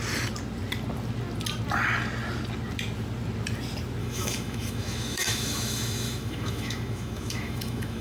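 Close eating sounds: a slurp of soup from a spoon near the start, then chewing with many small mouth clicks. About halfway through comes one sharp clack of a spoon against a ceramic bowl. A low steady hum runs underneath.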